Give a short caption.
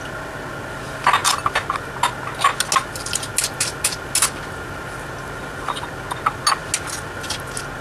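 Scattered clinks and taps of a knife against a glass jar and a metal baking tray as artichoke hearts are picked out and laid on tortilla pizzas, coming in clusters. A faint steady hum runs underneath.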